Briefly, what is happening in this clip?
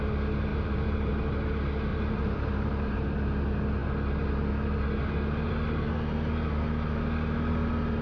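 ATV engine running at a steady pace, heard from on board the machine, with a constant drone over a wash of trail and wind noise.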